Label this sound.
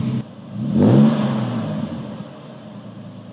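truck exhaust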